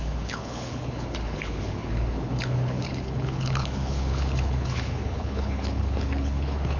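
Close-up chewing and biting of chicken, with scattered small crunches and mouth clicks, over a steady low hum.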